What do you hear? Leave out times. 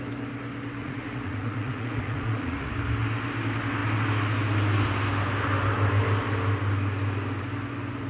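Steady low electric machine hum that holds the same pitch throughout. It gets louder.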